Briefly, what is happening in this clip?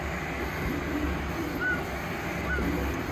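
Anycubic Kobra 2 Max 3D printer running a print: a steady whir of fans and stepper motors.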